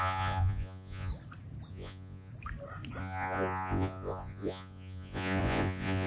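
Chickens clucking in short pitched calls, once at the start and again a few seconds later, over a steady high insect drone. About five seconds in there is a brief rushing noise.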